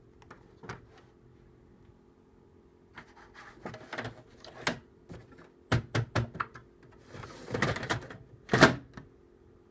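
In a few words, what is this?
printer tray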